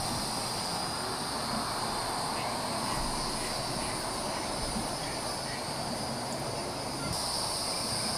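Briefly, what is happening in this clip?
Steady high-pitched evening insect chorus of crickets or similar insects.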